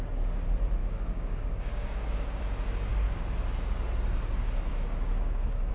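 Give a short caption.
Street traffic: the low engine rumble of passing heavy vehicles runs throughout.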